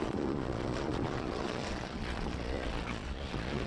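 Wind buffeting the microphone in a continuous low rumble, mixed with rustling and small knocks from clothing and kit as a player moves.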